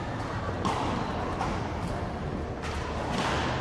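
Badminton rackets hitting a shuttlecock in a doubles rally: about four sharp hits, roughly a second apart.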